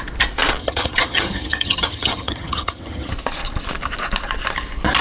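Irregular small clicks and rattles of an airsoft rifle's parts being handled and adjusted, with one sharper click near the end.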